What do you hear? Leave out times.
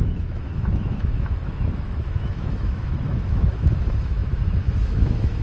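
Wind buffeting the microphone of a camera on a slowly moving vehicle, over a low rumble of tyres and engine.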